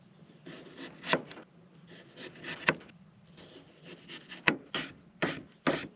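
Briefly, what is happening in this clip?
Chef's knife chopping a raw potato on a wooden cutting board.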